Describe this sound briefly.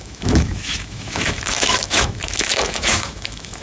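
Hands squishing, stretching and folding a large mass of sticky, glitter-filled slime, giving many irregular sharp clicks and pops with softer squelching stretches between them.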